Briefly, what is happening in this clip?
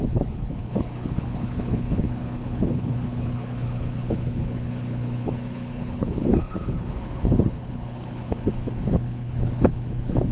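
Engines of a high-speed catamaran ferry droning steadily as it manoeuvres in to its berth.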